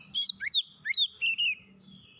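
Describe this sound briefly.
Oriental magpie-robin singing.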